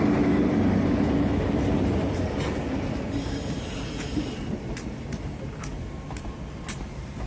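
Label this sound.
diesel locomotive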